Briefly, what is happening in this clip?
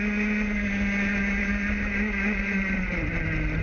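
Racing kart's two-stroke engine heard from onboard, running hard throughout. Its pitch drops as the kart slows for corners and climbs again as it accelerates down the straights.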